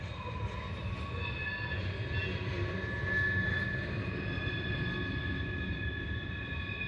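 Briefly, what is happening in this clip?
Freight train's covered hopper cars rolling past, with a steady low rumble and wheels squealing in long, high held tones that come and go.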